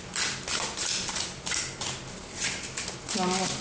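A deck of tarot cards being shuffled by hand, a quick string of soft card strokes at about three a second. A woman's voice starts near the end.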